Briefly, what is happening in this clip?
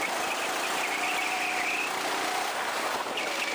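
Go-kart engine running at speed, its pitch rising and falling with the throttle, under a steady rush of noise.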